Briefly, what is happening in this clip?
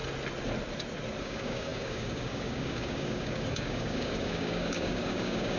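Car engine and tyre noise on a wet road heard inside the cabin.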